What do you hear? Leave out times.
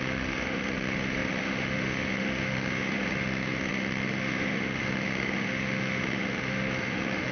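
Ski race boat engine running flat out at high speed while towing a skier, a steady loud drone over the constant hiss of spray and rushing air.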